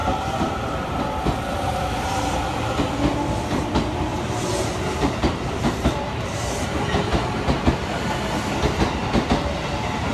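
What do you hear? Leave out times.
Electric commuter train running, heard from inside the front car.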